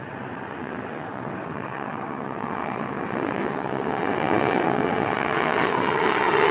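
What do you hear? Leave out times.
Twin rear-engined regional jet on final approach with its landing gear down, engine noise growing steadily louder as it comes in low and passes, with a whine that falls in pitch as it goes by.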